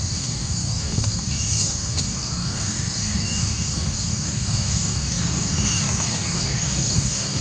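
Steady high-pitched drone of insects, with a low rumble underneath and a few faint short calls and clicks.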